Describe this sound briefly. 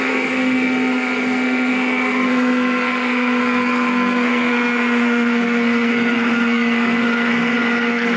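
RIDGID power pipe threader running while its die head cuts a thread on a pipe, a steady motor-and-gear hum.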